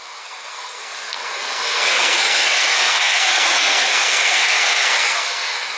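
CrossCountry Voyager diesel-electric multiple unit running past the platform: a rush of wheel and engine noise that builds, holds for about three seconds as the train goes by, then fades as it moves away.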